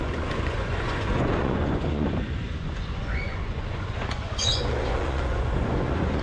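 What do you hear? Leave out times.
Wind rumbling on the microphone over a motorcycle engine running steadily while riding, as a loud, even low roar.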